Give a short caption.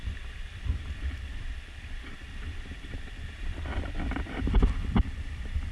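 Shallow river water splashing and running around an angler's hands and a landing net. Irregular sharp knocks and rubbing come from handling close against the camera.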